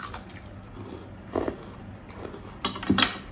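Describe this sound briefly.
Close-up eating sounds: a few short crunches and chewing noises, with a spoon clinking against the dishes.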